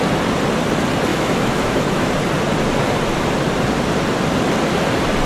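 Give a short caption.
Jungle river water rushing steadily over rocks.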